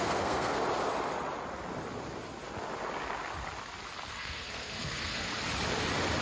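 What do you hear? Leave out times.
Small sea waves breaking and washing up over a pebble beach.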